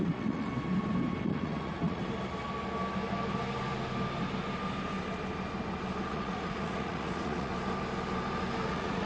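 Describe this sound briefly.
2TE25K two-section diesel locomotive hauling a freight train, its diesel engines running with a steady hum and a high whine, growing steadily louder as it approaches.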